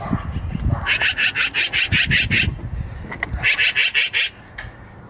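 Magpie giving its harsh, rapid rattling chatter in three bursts, the first and longest lasting nearly two seconds. This is the scolding alarm call of an agitated magpie.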